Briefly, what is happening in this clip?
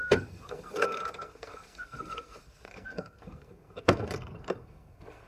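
Someone whistling a short wandering tune while the wooden doors of a boathouse are opened.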